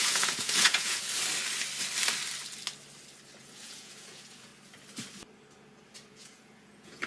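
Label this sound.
crinkling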